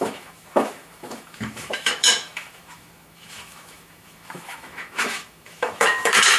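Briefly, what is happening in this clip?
Scattered clinks, knocks and scrapes of kitchen utensils, a metal ice cream scoop and a spoon, against a glass mixing bowl and a plastic ice cream tub as vanilla ice cream is opened and scooped out.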